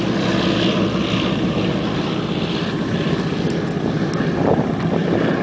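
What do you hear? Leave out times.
Twin radial piston engines of a Grumman HU-16 Albatross flying boat droning steadily as it passes low over the water, growing slightly louder.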